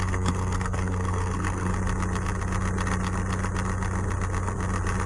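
Cessna 182's six-cylinder piston engine and propeller idling steadily, a constant low drone heard from inside the cockpit.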